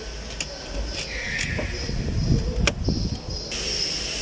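Hands handling a car dashboard's plastic centre panel and wiring harness: scattered plastic clicks and knocks, a short rustle, and one sharp click about three seconds in.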